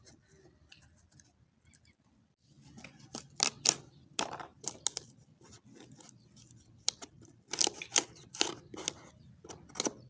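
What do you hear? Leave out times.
Corrugated cardboard being handled by fingers.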